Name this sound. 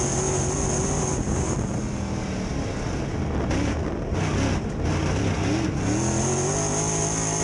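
race car engine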